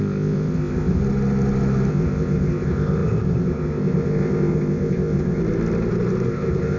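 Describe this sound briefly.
Engine of an F Modified open-wheel race car running at low revs, close up on board, as the car slows to a crawl. The note is steady, with a few small dips and rises in pitch.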